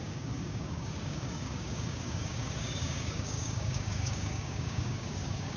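Steady low rumble and hiss of outdoor background noise, with a couple of faint ticks in the second half.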